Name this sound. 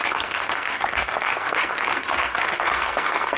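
audience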